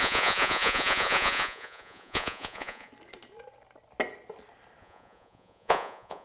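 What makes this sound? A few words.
cocktail shaker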